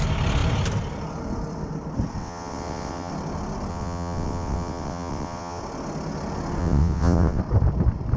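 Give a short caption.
Medium-duty tow truck's engine running, heard from inside the cab.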